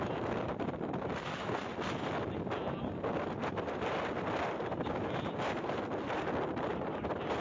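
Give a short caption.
Heavy wind buffeting the microphone while riding in an open moving vehicle, mixed with steady road and vehicle noise.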